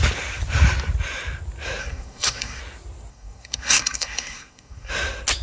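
Airsoft guns firing: two sharp, loud snaps about three seconds apart, with a quick cluster of smaller cracks between them. Soft rustling from moving through tall grass comes and goes underneath.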